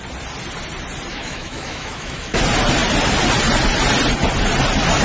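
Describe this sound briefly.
Violent storm wind rushing steadily, with no tone or rhythm.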